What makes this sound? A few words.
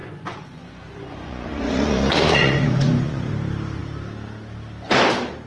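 whip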